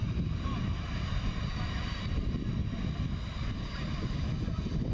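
Wind buffeting the microphone: a steady, uneven low rumble over a fainter high hiss.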